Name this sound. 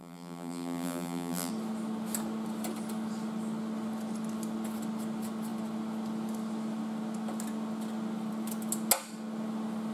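MIG welder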